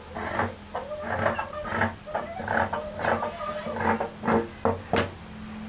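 Large tailoring shears cutting through blouse fabric in a run of short snips, about two a second, trimming off the excess cloth. Two sharp clicks about four and a half seconds in.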